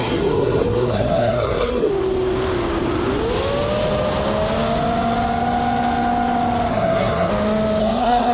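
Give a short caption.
FPV quadcopter's motors whining over wind rush on the onboard microphone, the pitch rising and falling with the throttle.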